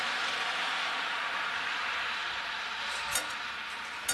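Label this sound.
crossing bell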